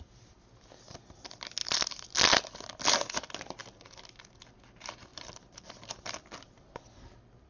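Trading-card pack wrapper being torn open, with a few bursts of tearing and crinkling about one and a half seconds in, followed by light clicks and rustling as the cards are slid out and handled.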